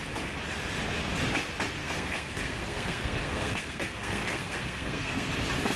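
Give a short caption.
Wheels of a regional passenger train running over jointed track at speed, heard from an open carriage window: a steady rumble and rattle with frequent sharp clicks as the wheels cross the rail joints.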